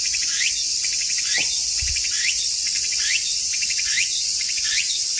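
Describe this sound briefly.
Cicadas singing in summer forest.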